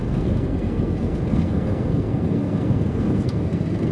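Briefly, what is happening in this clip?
Airbus A320 jet engines at takeoff thrust, heard inside the cabin: a loud, steady low noise with a thin, steady whine above it, as the aircraft runs down the runway and rotates for liftoff.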